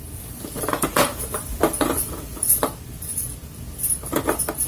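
Batteries being fitted into the plastic battery compartment of a battery-powered Christmas house decoration whose old cells had run flat: a scattered string of sharp clicks and small knocks, the loudest about a second in and another near the end.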